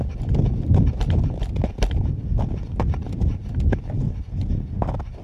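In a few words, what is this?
footsteps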